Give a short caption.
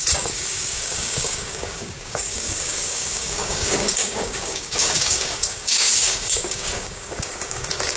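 A caver's rope-descent gear and suit on the rope: scattered metal clicks, clinks and scrapes, with rustling and a faint hiss, as she lowers herself down a narrow pit on a single rope.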